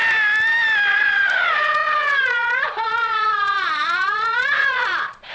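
A high-pitched human voice wailing in long, drawn-out cries with no instruments. The pitch sinks slowly, then quavers rapidly in the later cries, with a short break near the end.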